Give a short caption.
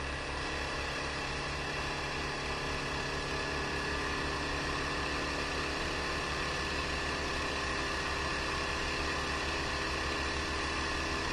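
Mokai motorized kayak engine running steadily under way.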